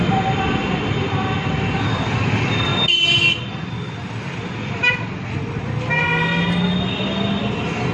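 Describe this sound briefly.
Busy street traffic with many short vehicle horn toots sounding again and again over a steady rumble of engines.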